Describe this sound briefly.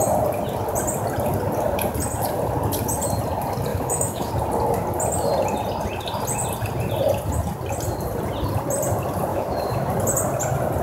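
Water trickling and dripping steadily into a small garden pond from a rock waterfall, with a bird chirping over and over.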